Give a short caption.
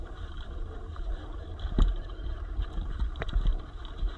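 Wind buffeting the camera's microphone over the clatter and rattle of a Cube Stereo e-mountain bike ridden fast down rough enduro trail.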